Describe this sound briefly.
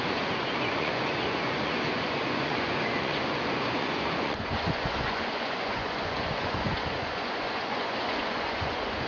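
Steady rush of a shallow, rocky stream running over stones.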